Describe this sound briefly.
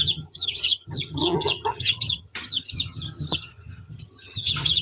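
A flock of free-ranging chickens: constant rapid, high-pitched chirping with occasional clucks and calls. A choppy low rumble runs underneath.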